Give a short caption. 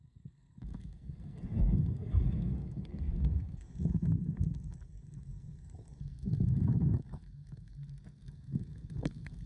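Muffled sound of a camera held underwater while snorkeling: low, uneven rushing surges of moving water with a few sharp clicks.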